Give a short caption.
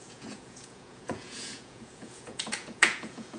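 Bottles and containers being handled on a kitchen cabinet shelf: a series of sharp plastic clicks and taps.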